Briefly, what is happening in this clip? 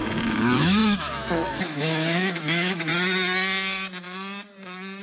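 Yamaha dirt bike engine running under throttle as the bike rides across a dirt track.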